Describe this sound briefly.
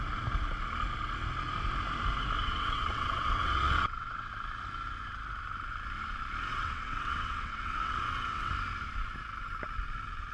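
BMW R 1200 GS LC's boxer twin engine running at low, steady revs while riding over gravel, with rumble and a few short knocks.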